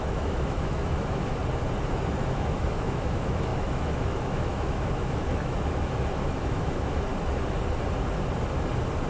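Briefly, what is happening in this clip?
Steady flight-deck noise of an Airbus A320 on descent: airflow and engine noise, even and unbroken, deepest in the low range.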